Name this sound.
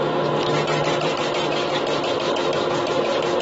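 clicking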